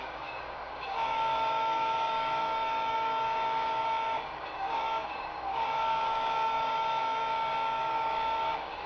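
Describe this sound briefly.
HO-scale diesel locomotive's onboard sound sounding its horn for the grade crossing.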